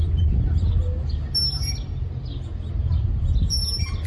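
Birds chirping, with short high calls about one and a half seconds in and again near the end, over a steady low rumble.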